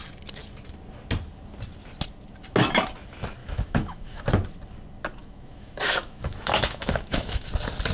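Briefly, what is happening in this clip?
Trading card packs being torn open by hand and their wrappers crinkled, with scattered sharp snaps and clicks.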